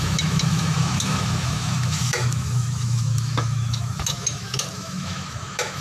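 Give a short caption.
Scattered sharp metallic clicks and clinks of a socket wrench and hand tools on the bolt of a car's rear engine mount, at irregular intervals, over a steady low hum.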